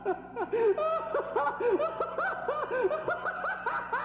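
Rapid laughter on an old reel-to-reel tape recording, each 'ha' rising and falling in pitch, several a second, carrying on without a break.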